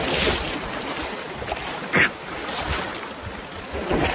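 Rushing of a shallow creek mixed with wind on the microphone, with one sharp bump about two seconds in.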